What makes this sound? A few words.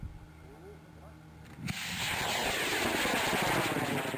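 rocket motor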